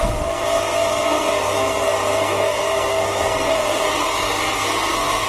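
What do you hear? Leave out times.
Mini lathe running steadily, its motor and gearing humming, while a cutting tool turns an aluminium part; a faint whine comes and goes, with a few brief low thumps.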